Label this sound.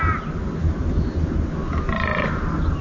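crow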